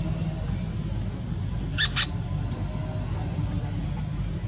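Two short, sharp high-pitched animal calls a quarter second apart, about two seconds in, over a steady high insect drone of the forest.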